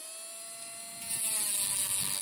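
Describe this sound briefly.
Bauer rotary tool with a drum sander spinning up to a high steady whine, its pitch sagging when it is pressed into the work.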